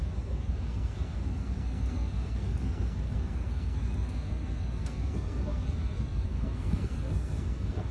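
Steady low rumble of a boat's engine running, even in level throughout, with water and wind noise over it.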